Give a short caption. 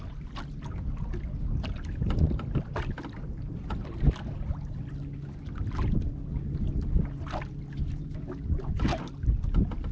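Waves lapping and slapping against the hull of a small wooden outrigger boat, with wind gusting on the microphone. Short irregular splashes come throughout, and a low steady hum comes and goes underneath.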